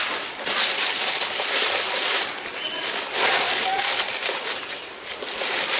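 Plastic bag of rice rustling and crinkling as it is handled and knotted, in irregular scrunches with a sharper crackle a little under three and a half seconds in.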